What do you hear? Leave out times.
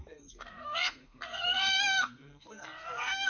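A rooster squawking repeatedly as it is held and handled: a string of loud, harsh calls.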